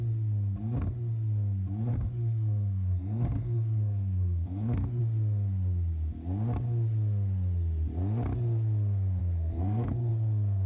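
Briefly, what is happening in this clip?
Skoda Octavia 1.8 turbo four-cylinder running through a tuned exhaust with the resonator removed, a bass muffler and a Helmholtz resonator.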